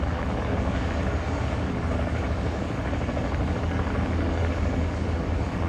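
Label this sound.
helicopter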